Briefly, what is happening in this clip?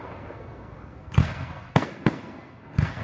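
Aerial fireworks bursting in quick succession.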